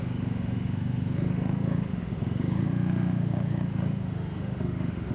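Scooter engine running steadily at low speed on a rutted, muddy dirt road, a low even hum heard from the rider's own bike.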